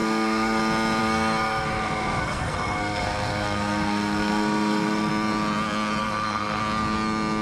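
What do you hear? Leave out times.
Motorized bicycle's small engine running at a steady cruising speed with an even, buzzing pitch.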